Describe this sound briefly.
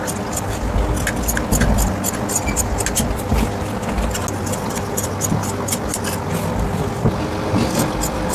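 Large steel tailor's shears cutting through thick denim.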